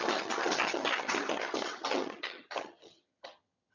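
Audience applauding, a dense patter of hand claps that thins out about three seconds in to a last few scattered claps.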